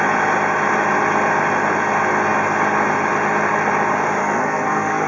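Evinrude 7.5 hp outboard motor running at a steady cruising throttle, pushing a flat-bottomed plywood boat at about hull speed, with a constant rush of noise alongside the engine note.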